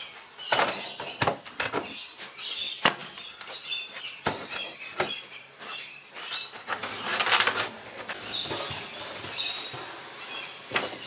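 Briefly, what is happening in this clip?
Wooden shop carts rolling on swivel casters across a concrete floor, the wheels squeaking, with scattered knocks and clunks as drop-down caster pedals are stepped on and the carts are pushed into place.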